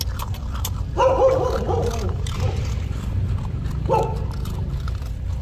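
Puppies whining as they scramble for biscuits through an iron grate, with one longer cry about a second in and a shorter one about four seconds in. Short, sharp clicks come in between.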